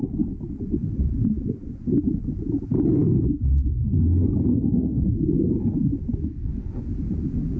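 Muffled underwater rumbling and water movement, picked up by a camera below the surface as a diver works along a timber boat's hull scraping off shell growth. Almost all of the sound is low and dull, with an uneven, fluttering level.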